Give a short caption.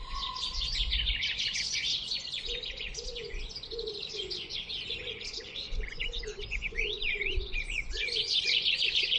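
A dense chorus of birds chirping and trilling, many calls overlapping.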